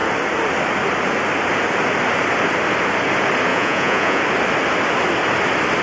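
Steady rush of ocean surf at a sandy beach, an even noise that holds level throughout with no single wave standing out.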